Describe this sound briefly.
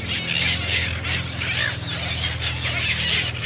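A flock of silver gulls calling over one another in a dense, unbroken chatter of short, high calls, over a low steady hum.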